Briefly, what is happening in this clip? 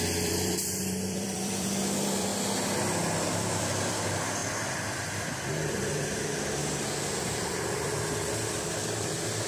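A street sweeper truck's engine running and cars driving through deep standing water.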